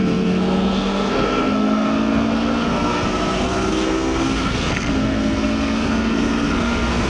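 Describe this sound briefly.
Honda S2000 AP2's 2.2-litre four-cylinder engine, heard from inside the cabin, pulling hard under track acceleration.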